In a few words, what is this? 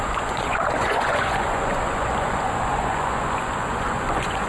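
kayak paddle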